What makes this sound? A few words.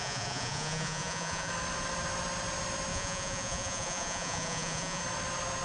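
biscuit joiner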